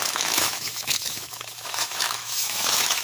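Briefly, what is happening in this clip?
Brown butcher paper and a plastic bag crinkling and crumpling as hands unwrap a raw salmon fillet. The rustling goes on continuously.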